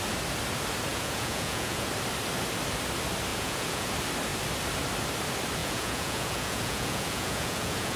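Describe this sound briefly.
Steady rush of a tall waterfall's falling water.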